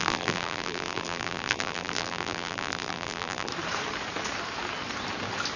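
Steady rain falling, an even hiss with scattered sharp ticks of individual drops.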